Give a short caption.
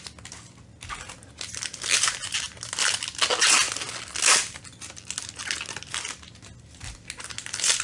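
Foil wrappers of Panini Prizm baseball card packs being torn open and crinkled, in irregular bursts, with cards being handled and stacked between them.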